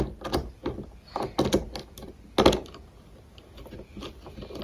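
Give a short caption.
Irregular small clicks and taps of screws, driver and metal parts against a Demko AD20 folding knife as its hardware is set in place by hand, not yet tightened.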